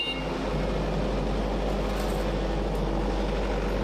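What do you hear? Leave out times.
Hydraulic excavator engine running steadily.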